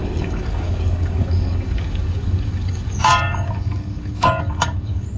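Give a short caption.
A steel wrench clinking against the rear brake caliper and suspension parts as it is worked free.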